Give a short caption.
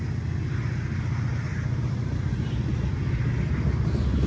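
Freight train cars, covered hoppers, rolling past on the rails.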